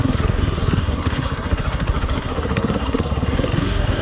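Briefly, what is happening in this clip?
Enduro motorcycle engine revving up and down as the bike is ridden off-road, heard close from the rider's chest. The pitch climbs and drops again and again.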